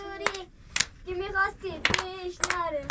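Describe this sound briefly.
Boys singing together and clapping their hands in a steady rhythm.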